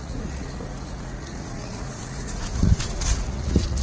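Sponge-gourd vines and leaves handled and pulled by hand: faint rustling, then two dull thumps a second apart near the end.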